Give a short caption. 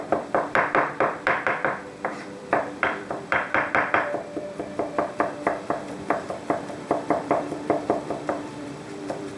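Knife chopping vegetables on a cutting board.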